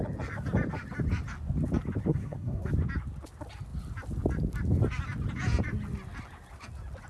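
A flock of ducks and chickens calling: ducks quacking and chickens clucking, short calls again and again, growing fainter near the end.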